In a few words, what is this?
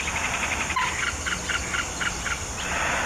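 birds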